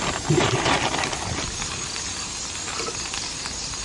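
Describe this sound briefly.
Mantises and green chilies stir-frying in a wok over a wood fire.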